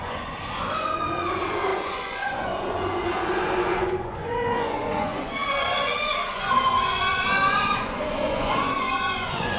Sao Goncalo, levada towards Camacha - animal barn
passing by a building full of horribly howling farm animals. the building had no windows and was locked so i wasn't able to look inside.